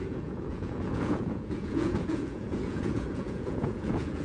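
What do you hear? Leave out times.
Freight train's covered hopper cars rolling past at close range: a steady rumble from the steel wheels, broken by frequent sharp clicks and clatter as the wheels cross the rail joints.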